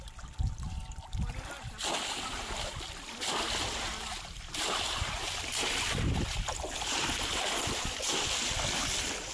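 Water splashing hard in shallow paddy-field water at a bamboo polo fish trap as a hand reaches in through its top. After a quieter start there is a run of loud, sudden splashes, roughly one a second, beginning about one and a half seconds in.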